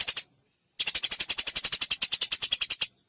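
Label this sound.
sparrow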